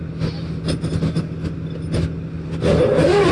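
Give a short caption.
Zipper of a padded guitar gig bag being pulled open in two long runs.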